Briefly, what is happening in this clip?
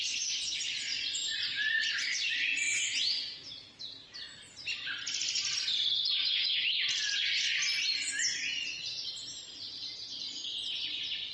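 A dense chorus of small birds chirping and twittering, many quick high calls overlapping.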